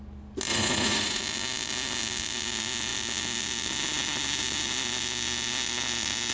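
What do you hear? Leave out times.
MIG welding arc on steel tubing.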